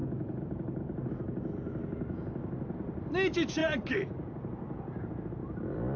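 A steady low mechanical rumble, like a running engine or rotor, with a short high-pitched cry from a voice about three seconds in.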